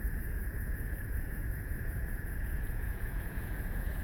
北投區關渡里, Taipei City - Environmental sounds
Frogs sound, Traffic Sound, Environmental Noise, Bicycle Sound, Pedestrians walking and running through people
Binaural recordings
Sony PCM D100+ Soundman OKM II SoundMap20140318-6)